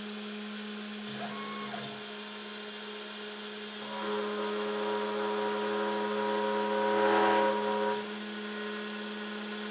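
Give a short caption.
Wizmaker Artisan 01 desktop CNC router's spindle running at a steady pitch while its 30-degree V-bit engraves a pine board.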